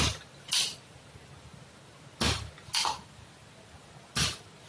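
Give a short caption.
Spring-loaded desoldering pump (solder sucker) snapping as it sucks molten solder off potentiometer legs on a circuit board.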